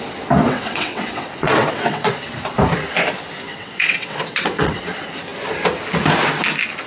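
Footsteps going down a flight of stairs and onto a basement floor: irregular knocks and scuffs about once a second.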